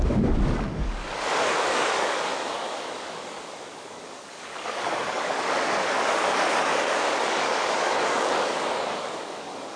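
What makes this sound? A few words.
ocean waves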